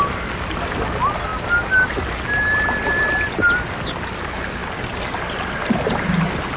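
Canoe drifting on a river: soft water sounds around the hull, with a few thin whistled notes, one held for about a second near the middle.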